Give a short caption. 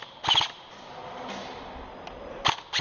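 M4-style airsoft rifle firing single shots.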